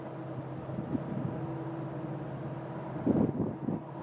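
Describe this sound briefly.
Diesel locomotive engine running steadily.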